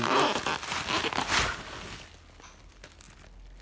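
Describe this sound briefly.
Plastic bubble wrap crinkling and rustling as it is handled close to the microphone, in stretches with short pauses.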